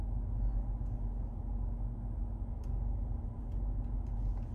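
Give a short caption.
Steady low rumble heard inside the cabin of a 2020 Nissan Altima S running in reverse, with a faint steady hum over it.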